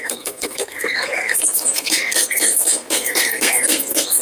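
A hammer tapping a nail into bamboo, quick light blows about five a second, which stop about a second in; then a few scattered knocks of bamboo poles being shifted and handled, with some brief high chirps.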